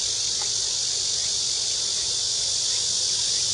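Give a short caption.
Cicadas buzzing.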